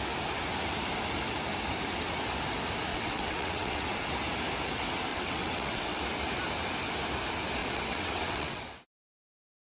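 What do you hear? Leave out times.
Steady rush of a monsoon-swollen river pouring over a stepped weir and tumbling through boulders, a heavy flow that comes from the recent rainy season.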